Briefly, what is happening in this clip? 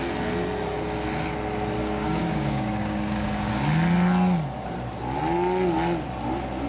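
Engines and propellers of several giant-scale RC aerobatic planes, their pitch repeatedly rising and falling as they throttle up and down through 3D manoeuvres, more than one engine sounding at once.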